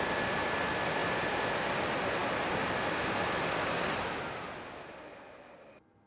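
Kawasaki ZX-6R electric radiator fan running on a Honda CX500, a steady rush of air with a faint high whine from the motor. It is turning the right way, pulling air through the radiator. The sound fades away over the last two seconds.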